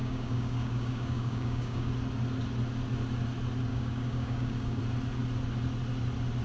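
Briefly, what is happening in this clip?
Steady low machine hum at an even level.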